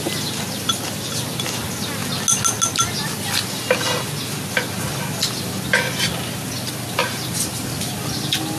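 Wooden chopsticks clicking and clinking against a ceramic bowl and a wok. There is a quick run of four sharp clinks about two and a half seconds in, then scattered single taps, over a low steady hum.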